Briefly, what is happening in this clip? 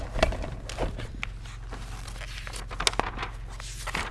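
Paper pages of a service book rustling and being handled and turned, in scattered short crinkles and small clicks over a steady low hum.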